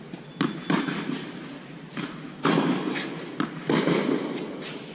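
Tennis ball rally on an indoor hard court: several sharp pops of racquets striking the ball and the ball bouncing, the loudest about one and four seconds in, each ringing briefly in the hall.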